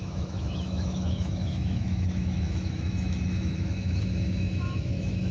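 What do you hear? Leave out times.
Steady low mechanical hum, with a few faint bird chirps above it.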